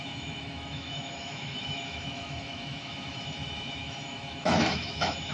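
Concrete mixer trucks running with a steady mechanical hum. About four and a half seconds in there is a sudden loud burst of noise that dies away within half a second, then a smaller one.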